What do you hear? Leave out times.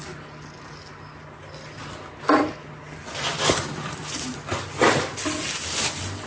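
Plastic bags and cardboard packaging being crinkled and handled as items are unpacked.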